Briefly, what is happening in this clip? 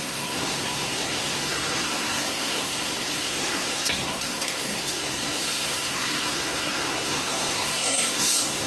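Sergiani Bürkle door-blank press line running, a steady industrial machine noise with faint steady hum tones. Several short sharp hisses and clicks break through it.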